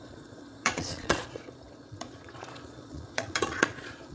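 A metal spoon stirring curry in a cooking pot, clinking and scraping against the pot's side: a couple of knocks about a second in and a quick cluster near the end.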